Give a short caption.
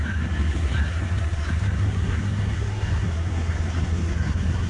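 Several Union Pacific diesel-electric freight locomotives passing close by under power, their engines running with a loud, steady low rumble.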